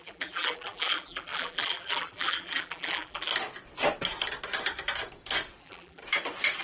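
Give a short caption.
Table saw running and ripping thin strips of softwood, a steady motor hum with the cut.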